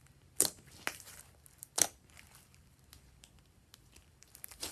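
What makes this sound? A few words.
slime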